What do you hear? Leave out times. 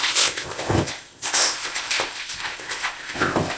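Shiny metallic gift wrapping paper crinkling and rustling in irregular bursts as it is folded around a large cardboard doll box.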